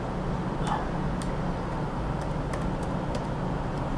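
A handful of scattered keystrokes on a laptop keyboard, entering a number, over a steady low background hum.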